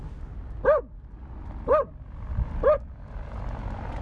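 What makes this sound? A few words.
dog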